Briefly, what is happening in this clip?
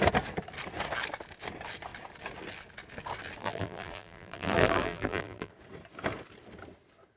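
Metal plate armour clanking and scraping as the wearer walks and swings his arms, the plates knocking and rubbing against each other in a dense run of small clanks.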